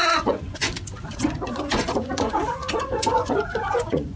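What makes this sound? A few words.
rooster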